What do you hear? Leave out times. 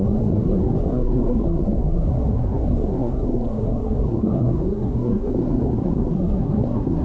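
Underwater ambience: a steady, muffled low rumble of water that swells and eases slowly.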